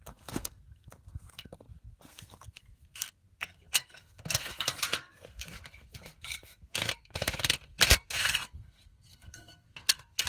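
Irregular clicks, clinks and scrapes of hand-held tools and small metal furnace parts, mixed with rustling as the phone rubs against clothing. The rustling bursts are loudest about four and a half seconds in and again around seven and a half to eight and a half seconds in, with one sharp click among them.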